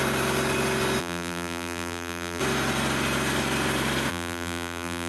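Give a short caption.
Engine of a TimberKing 2220 portable bandsaw sawmill running steadily as the sawhead travels along a pine log, milling 2x8 boards.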